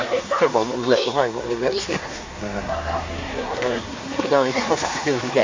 Efford Walk Two: About flats on Torridge Way - About flats on Torridge Way
24 September 2010, 17:27